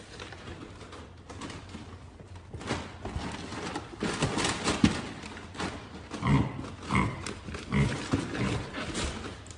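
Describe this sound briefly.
A small white pet scrabbling and rustling inside a cardboard gift box in many short, irregular bursts, with brief animal noises among the rustling.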